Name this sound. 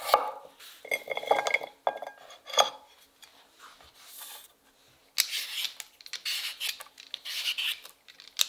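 knife cutting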